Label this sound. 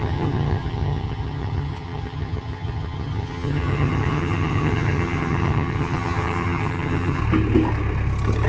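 tractor engine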